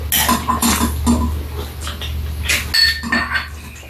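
Metal chopsticks and spoon clinking against ceramic bowls and a metal serving tray during a meal: several separate clinks, the loudest about three seconds in with a brief ring. A low steady hum runs underneath.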